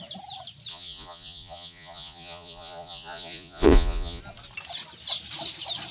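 Farmyard chickens clucking, over a steady run of rapid, high, falling chirps. A single sharp knock a little past halfway is the loudest sound.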